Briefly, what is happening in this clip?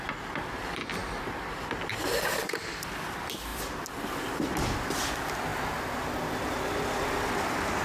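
Series of sharp clicks and rattles from the Ford S-Max's rear side-window sunblind being handled.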